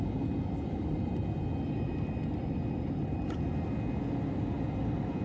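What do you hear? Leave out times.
Turbofan engines of an Airbus A320-family jet airliner at takeoff thrust on the takeoff roll, heard from inside the cabin: a loud, steady roar with runway rumble and a faint, high, steady whine over it.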